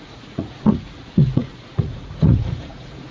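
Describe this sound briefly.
Hammer nailing wooden boards onto a wooden frame.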